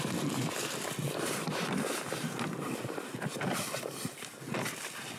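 Footsteps crunching in snow at an uneven pace, with clothing rustling.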